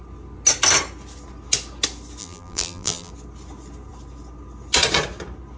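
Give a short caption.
A round metal cake pan and a knife knocking and clattering as a baked cake layer is loosened and turned out of the pan: a series of sharp knocks, several in quick pairs.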